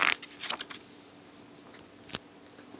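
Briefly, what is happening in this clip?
A paper page of a picture book being turned and laid flat.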